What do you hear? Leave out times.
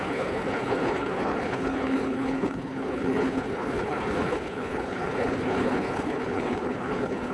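Car driving along a road: steady tyre and road noise with a low engine hum that comes and goes.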